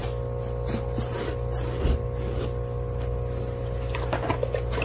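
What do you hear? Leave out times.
Kitchen knife scraping the scales off a whole hiramasa (yellowtail amberjack) on a wooden board, in many quick rasping strokes.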